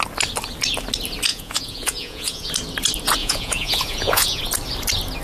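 Small birds chirping and twittering in the background, over a run of short, sharp clicks of lips smacking and fingers being licked while eating chicken wings.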